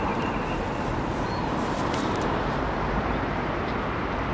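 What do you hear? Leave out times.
Road traffic passing, its hiss swelling as vehicles go by.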